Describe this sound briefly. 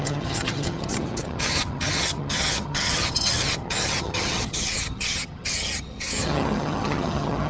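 A sequence of workshop sounds on a painted plywood panel. It opens with quick strokes of hand sanding with a sanding block.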